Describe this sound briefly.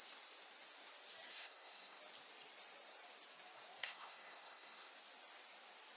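Insects chirring in a steady, high-pitched chorus.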